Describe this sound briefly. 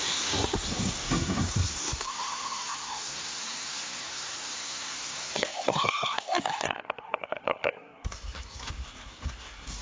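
Waterfall: a steady rush of falling and splashing water, with a few brief voices and knocks.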